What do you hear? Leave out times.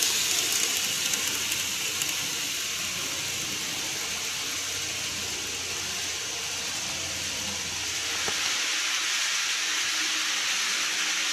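TOMIX N-gauge model train running on plastic track.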